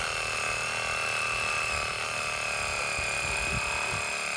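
Hart cordless reciprocating saw running steadily with a general-purpose wood-cutting blade, cutting through wood, its motor giving a steady high whine.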